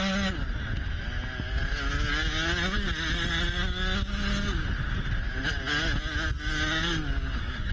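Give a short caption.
Dirt bike engine ridden hard, its pitch climbing and dropping again and again as the throttle is opened and closed.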